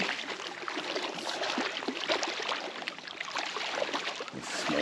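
Lake water splashing and sloshing as a hooked cutthroat trout thrashes at the surface while it is landed, with short crackling splashes throughout. A brief voice sounds near the end.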